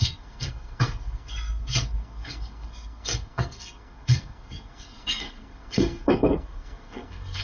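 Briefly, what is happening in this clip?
A long-handled metal digging tool striking stony soil and rubble in a post hole.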